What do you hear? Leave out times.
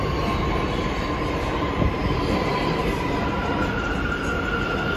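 New York City subway train running on the rails with its wheels squealing over a continuous rumble.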